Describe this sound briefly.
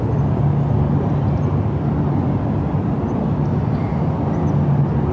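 A distant engine running steadily with a low hum, over open-air background noise.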